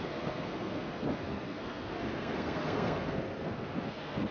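Loud, steady rushing of a fast mountain river, with wind buffeting the microphone.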